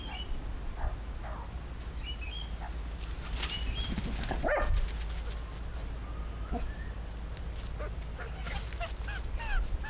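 An Australian magpie making short chirping calls, which come thicker in the last couple of seconds, with one louder short call about four and a half seconds in.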